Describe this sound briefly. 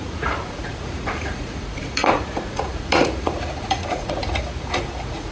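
Screwdriver backing the screws out of an electric motor's wiring box cover: scattered small metal clicks and ticks.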